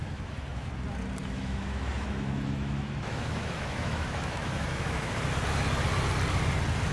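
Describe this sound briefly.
Road traffic noise: cars passing, and a police motorcycle's engine running as it rides by, the sound swelling and fading with each pass.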